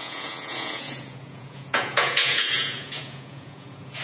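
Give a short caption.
Electric welding arc sizzling steadily on the steel of a hitch bracket, filling a gap with weld.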